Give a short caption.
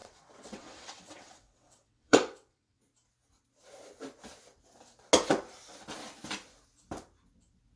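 A short plant-cutting knife stabbed into a cardboard box again and again.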